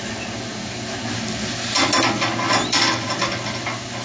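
Near quiet with a low steady hum, broken by a few faint clicks and light rattles about two to three seconds in.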